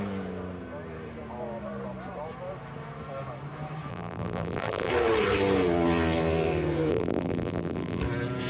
Donington Park Circuit, Derby, United Kingdom - British Motorcycle Grand Prix 2005 ... MotoGP FP3 (contd)
British Motorcycle Grand Prix 2005 ... MotoGP ... FP3(contd) ... Donington ... commentary ... one point stereo mic to minidisk ...
August 2005